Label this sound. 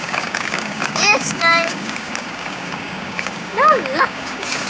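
child voice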